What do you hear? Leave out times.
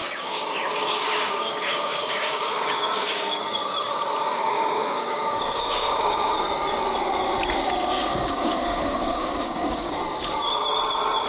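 Steady high insect chorus of the rainforest at night.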